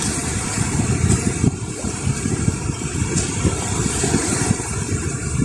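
Wind buffeting the phone's microphone in a low, unsteady rumble, over the wash of small waves breaking on a pebble shore.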